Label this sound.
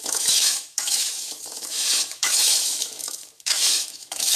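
stirring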